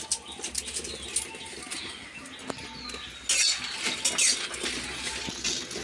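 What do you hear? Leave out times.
A metal spatula clicking and scraping against a steel wok as dry red chillies are dry-roasted, with a few sharper clatters spread through.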